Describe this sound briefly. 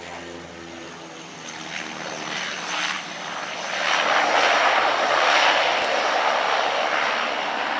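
Antonov An-24's two turboprop engines as it rolls along the runway.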